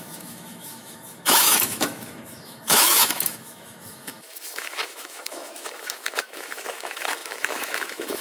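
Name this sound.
electric motor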